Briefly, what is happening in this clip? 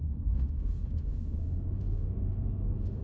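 Car driving, heard from inside the cabin: a steady low rumble of road and engine noise.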